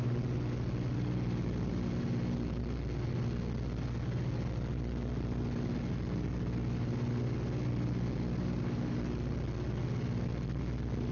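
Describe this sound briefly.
Ford Tri-Motor's radial engines running steadily in cruise flight, heard from inside the cabin: a loud, even, low drone with a slow waver in its tone.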